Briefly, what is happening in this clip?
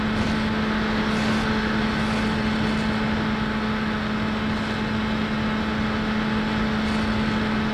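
The electric outrunner motor and propeller of a Bixler 1.1 foam plane, heard from its onboard camera, droning at a steady pitch at constant cruise throttle over a rush of air.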